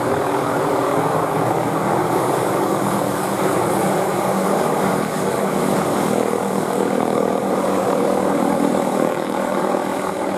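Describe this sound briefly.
Hughes 500E (MD369E) helicopter hovering low and close overhead: the steady drone of its turboshaft engine and five-blade main rotor.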